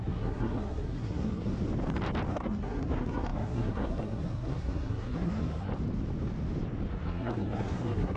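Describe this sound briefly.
Wind buffeting the microphone of a helmet-mounted camera during a downhill ski run, a steady heavy rumble, with skis hissing and scraping over the snow now and then.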